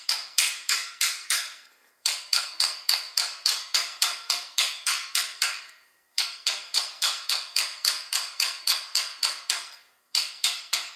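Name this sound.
hammer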